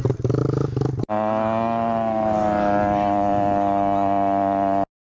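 Kawasaki KLX110 pit bike's single-cylinder four-stroke engine running under way. About a second in the sound jumps to a steady, held engine note, then cuts off suddenly to silence near the end.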